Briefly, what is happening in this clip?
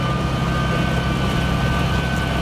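Fendt tractor's diesel engine running steadily under load while pulling a reversible plough through heavy, wet soil.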